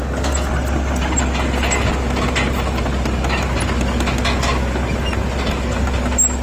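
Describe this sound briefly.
Diesel engine of heavy earthmoving machinery running steadily with a deep drone.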